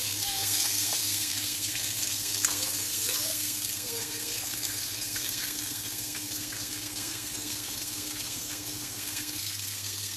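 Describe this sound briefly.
Ingredients frying in hot oil in a pan.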